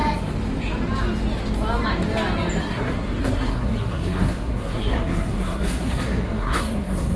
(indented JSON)
{
  "title": "Sec., Xinhai Rd., Da'an Dist. - Walking on the road",
  "date": "2015-06-28 17:32:00",
  "description": "Walking across the road, Then go into the convenience store",
  "latitude": "25.02",
  "longitude": "121.54",
  "altitude": "30",
  "timezone": "Asia/Taipei"
}